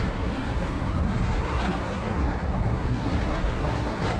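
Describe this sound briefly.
Small sea waves breaking and washing up onto a sandy shore, a steady surf wash, with wind rumbling on the microphone.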